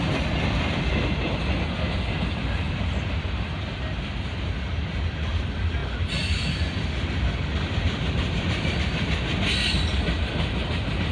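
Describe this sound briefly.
Freight cars of a long Norfolk Southern mixed freight train rolling past close by: a steady, loud rumble of steel wheels on the rails, with a few brief higher-pitched squeals.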